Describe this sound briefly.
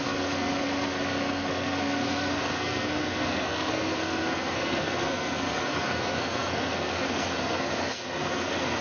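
Heavy diesel engines of a concrete boom pump truck and a ready-mix truck running steadily.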